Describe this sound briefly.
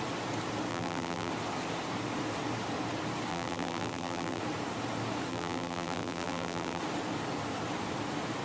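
Steady rain falling: a loud, even hiss of drops that holds without let-up.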